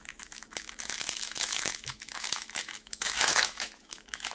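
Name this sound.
foil wrapper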